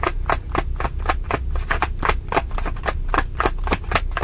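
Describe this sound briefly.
Tarot card deck being shuffled by hand.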